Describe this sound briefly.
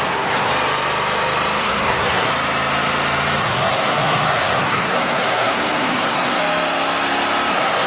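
Ford F-150 SVT Raptor's 6.2-litre V8, breathing through a Stainless Works cat-back exhaust and Airaid cold air intake, running loud and steady under load on a chassis dynamometer, its note climbing slowly through the pull.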